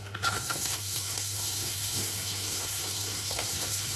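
Sliced onions hitting hot oil in a nonstick pan and sizzling: the sizzle starts about half a second in and runs as a steady hiss, with a few light clicks.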